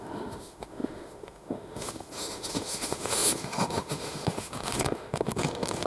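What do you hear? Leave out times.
Footsteps and rustling through low tundra shrubs and grass.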